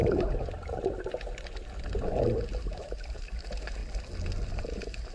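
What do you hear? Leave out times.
Muffled underwater sea sound picked up by a submerged camera.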